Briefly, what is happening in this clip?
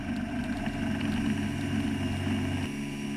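Engine and pusher propeller of an ultralight flying inflatable boat running steadily.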